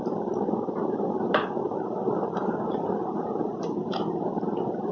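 A few sharp clicks and taps of plastic markers and pen packets being handled on a table, the loudest about one and a half seconds in, over a steady low background hum.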